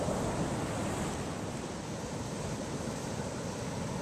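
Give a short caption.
Surf breaking on a sandy beach.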